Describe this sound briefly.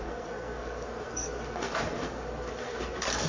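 A camera shutter clicking and studio flashes firing.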